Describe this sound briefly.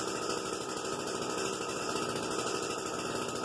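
Echo SRM-225 string trimmer's small two-stroke engine idling steadily after a cold start, its trimmer head having flown off.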